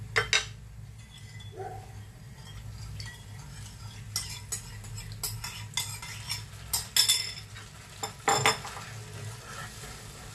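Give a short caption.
A metal spoon and a ceramic bowl clink and knock several times as a tomato-based sweet-and-sour sauce is stirred and poured into a frying pan.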